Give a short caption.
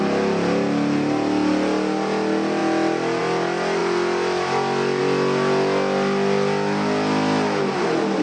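Chevy LS3 416 cubic inch stroker V8 on an engine dynamometer doing a sweep run. It idles.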